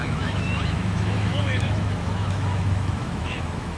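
Outdoor ambience: a steady low hum with faint voices and short, high, scattered calls over it.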